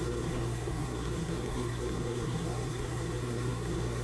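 Steady low hum of room background noise, with no eating sounds or speech.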